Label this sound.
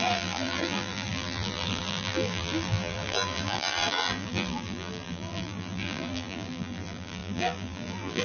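frying oil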